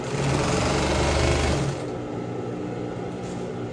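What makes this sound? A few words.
sewing machine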